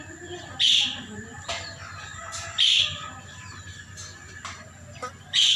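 A bird calling outdoors: a short call repeated three times, about every two seconds, over a faint steady high tone.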